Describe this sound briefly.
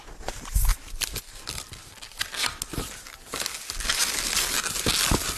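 Latex modelling balloons rubbing, creaking and squeaking against each other as they are twisted and wrapped into pinch twists.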